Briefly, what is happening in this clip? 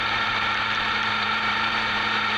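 Vehicle engine running steadily at cruising speed, heard on board, over road noise.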